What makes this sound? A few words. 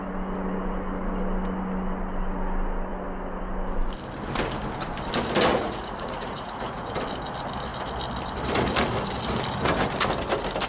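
trailer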